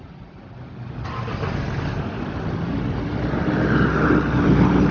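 Road traffic passing: a motor vehicle's engine approaching, getting steadily louder, with a low rumble and a steady engine hum in the last couple of seconds.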